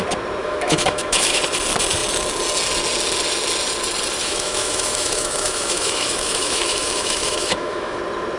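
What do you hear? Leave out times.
Stick (electrode) arc welding on steel: the arc crackles and sizzles steadily in two runs.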